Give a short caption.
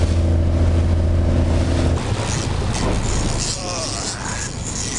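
Outboard motor running at a steady drone.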